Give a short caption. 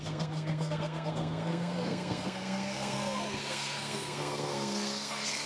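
Diesel engine of a pulling tractor running hard under heavy load as it drags a weight sled.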